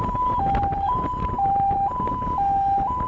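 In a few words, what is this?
siren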